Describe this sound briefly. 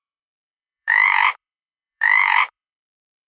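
A frog croaking over and over.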